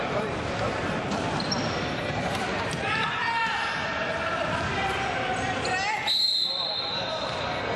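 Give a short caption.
Basketball game play on a hardwood gym floor: the ball bouncing and players' voices echoing in the hall. Late in the stretch a long, steady, high whistle-like tone sounds.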